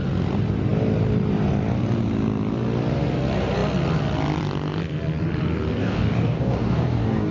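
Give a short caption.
Several small pit bike engines revving up and down together as the bikes ride laps of a dirt track, their pitches overlapping and rising and falling continuously.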